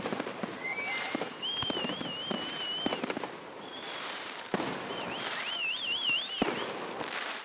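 Fireworks display: aerial shells bursting with sharp bangs and crackle, with three or four high, warbling whistles from whistling fireworks, one of them short and steady near the end.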